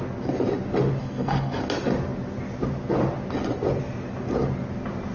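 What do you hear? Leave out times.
A metal paint scraper scraping old, dried oil paint off a glass palette in uneven, rasping strokes.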